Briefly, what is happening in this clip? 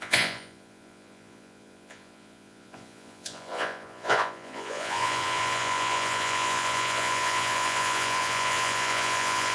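Janome DC 4030PR sewing machine winding a bobbin.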